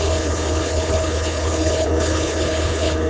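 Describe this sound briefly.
Airbrush hissing as it sprays a white base coat onto a carved wooden lure, over a steady motor hum.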